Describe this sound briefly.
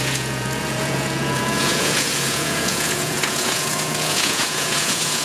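Forestry mulcher running under load. Its cutting drum grinds and shreds wood and brush with a dense crackle over the steady drone of the engine and rotor, whose pitch wavers slightly.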